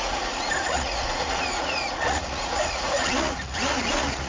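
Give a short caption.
Onboard sound of a Traxxas UDR RC truck driving over gravel, heard from a camera on its bare chassis: steady crunching and rattling from tyres and chassis, with sharp knocks from bumps.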